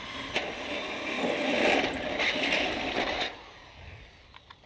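Electric hand drill boring through galvanised light-steel C-channel, the motor running at speed as the bit grinds into the metal. It stops about three and a half seconds in, and a few light clicks follow.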